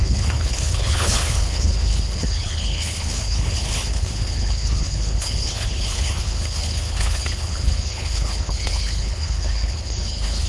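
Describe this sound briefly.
Steady high insect drone over a low rumble, with scattered soft clicks and rustles as macaques bite and handle ripe fruit among leaves.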